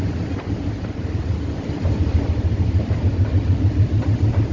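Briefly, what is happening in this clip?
Diesel freight locomotive passing close below.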